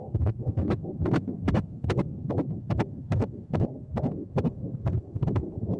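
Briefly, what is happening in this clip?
Pulsed-wave Doppler ultrasound audio of a six-month fetus's heartbeat.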